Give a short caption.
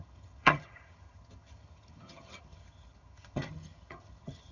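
Foam-padded wooden boards knocked against a wooden tabletop as they are handled: three sharp knocks.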